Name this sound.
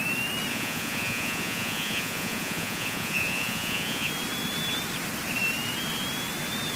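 bald eagle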